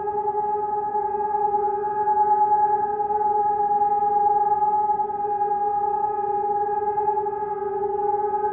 Kimského Zahrada, Praha - Siren test in Prague
Each first Wednesday of the month, at 12h00, they do a siren test in the whole city of Prague.
Recorded here from a parc, on a hill, in Prague 5.
Recorded by a MS Setup CCM41 + CCM8 Schoeps
On a Sound Devices Mixpre6
GPS: 50.077172,14.404637
Recorded during a residency at Agosto Foundation